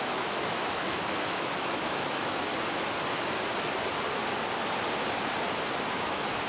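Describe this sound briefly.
Fast mountain river rushing over rocks: a steady, even rush of water.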